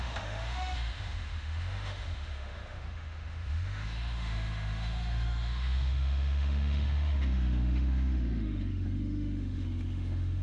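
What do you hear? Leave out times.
Jeep Wrangler's engine labouring through soft sand dunes, revving up and down with a steady low rumble.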